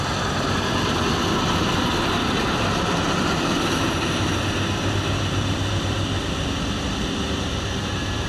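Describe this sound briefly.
Combine harvester passing over at ground level while cutting grain.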